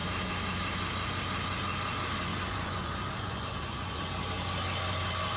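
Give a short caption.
Ford 7.3L Power Stroke turbodiesel V8 idling steadily.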